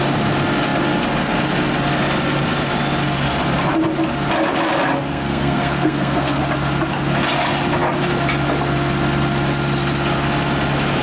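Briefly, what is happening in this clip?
Volvo mini excavator's diesel engine running steadily under working load, with a few bursts of clattering and scraping as soil and rubble are scooped up and dumped from the bucket into a steel dump-truck bed.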